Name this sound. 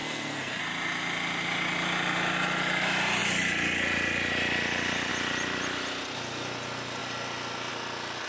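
auto-rickshaw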